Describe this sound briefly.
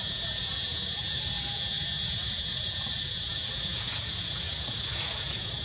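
Steady, high-pitched insect chorus droning without a break, with a low steady rumble underneath and a few faint ticks.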